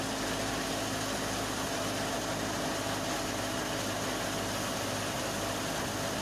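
Super National wheat thresher running while wheat is fed into it: a loud, steady mechanical din of the threshing drum and drive.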